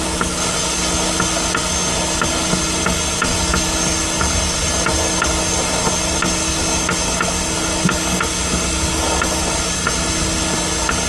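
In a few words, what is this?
clicks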